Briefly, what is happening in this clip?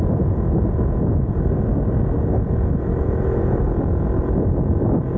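Kawasaki Ninja 250R's parallel-twin engine running steadily while riding, through aftermarket headers and exhaust, mixed with wind rumble on the microphone.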